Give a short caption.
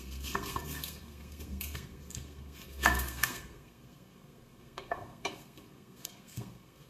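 Kitchen knife cutting an onion on a wooden cutting board: short slicing scrapes and knocks of the blade on the board.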